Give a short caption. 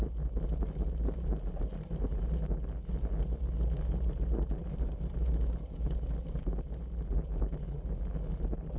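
Wind buffeting a bicycle-mounted action camera's microphone as a road bike rolls over a gravel road, a steady low rumble with many small crunches and rattles from the tyres on the loose surface.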